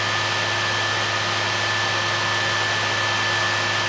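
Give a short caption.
Well-drilling rig running steadily as it drills the bore: a continuous, even machine drone with a steady high whine on top.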